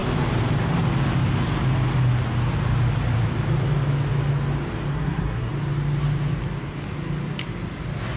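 Steady low engine hum over an even background hiss, typical of road traffic. A short light click sounds near the end.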